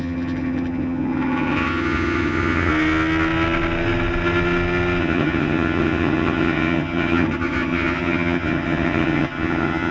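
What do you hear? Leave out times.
Onboard sound of a racing sport bike's engine held at high revs under hard riding.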